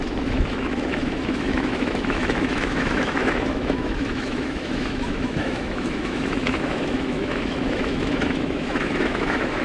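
Mountain bike rolling along a gravel and dirt track: steady tyre noise and rattle from the handlebar-mounted camera, with a steady low hum throughout.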